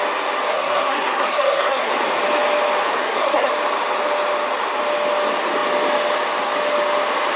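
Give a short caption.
EP1M electric locomotive's cooling fans and traction equipment running with a steady rushing hum and a constant whine as it creeps up to couple onto a passenger coach.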